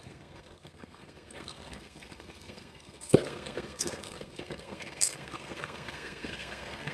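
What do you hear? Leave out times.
Raw red tilapia being pulled apart by hand close to the microphone: scattered small wet clicks and smacks that start faint and grow busier.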